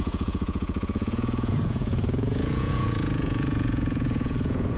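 Motorcycle engine pulling away under acceleration. Its pitch rises about halfway through and then holds steady at a loud, even run.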